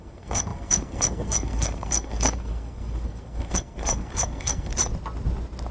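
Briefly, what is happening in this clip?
Small spinning reel (Okuma Altera 20) being cranked in four short bursts.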